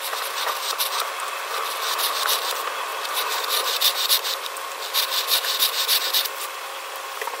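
Metal flex-nib dip pen scratching faintly across paper in quick short strokes, in runs of rapid scratches about two, four and five seconds in. A faint steady hum lies underneath.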